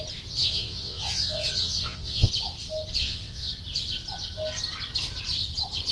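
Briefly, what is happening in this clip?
Dawn chorus of many small birds chirping and singing together at once.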